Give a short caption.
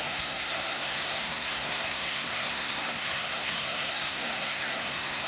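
Waterfall: water falling down a steep rock face and splashing into the pool below, a steady, even hiss.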